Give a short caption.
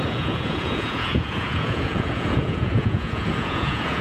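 Steady road and traffic noise heard from a moving two-wheeler, with its engine and passing cars in a dense rush.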